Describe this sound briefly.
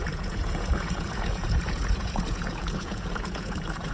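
A stream of water pouring steadily from a fountain's metal spout and splashing below.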